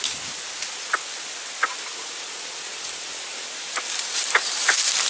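A few scattered sharp clicks, then denser crackling and rustling from about three and a half seconds in.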